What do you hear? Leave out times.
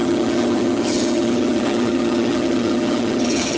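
Bench drill press motor running with a steady hum while a Forstner bit bores into a wooden board. The cutting is heard in spells.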